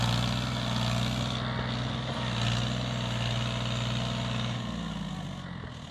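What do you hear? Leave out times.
Ghazi tractor's diesel engine labouring as it pulls a trolley loaded high with sugarcane over rough field stubble.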